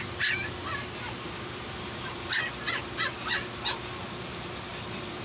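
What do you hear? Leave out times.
An animal calling.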